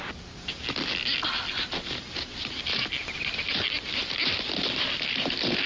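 Footsteps scrambling over loose rock and gravel: an irregular run of short crunches and clicks that starts about a second in and grows denser and louder toward the end.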